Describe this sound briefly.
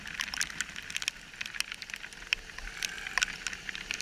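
Heavy rain spattering and crackling on a GoPro camera housing on a motorcycle riding through a downpour, with rushing wind and wet-road traffic noise.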